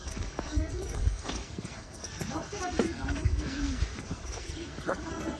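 Indistinct voices talking while walking, with footsteps on a paved road and wind or handling rumble on the microphone.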